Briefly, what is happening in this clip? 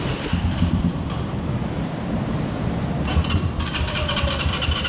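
A 150cc four-stroke dirt bike engine being run during its final quality check.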